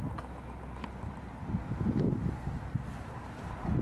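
Wind buffeting the camera's microphone: an irregular low rumble in gusts, strongest about two seconds in and again near the end, with a few faint light ticks.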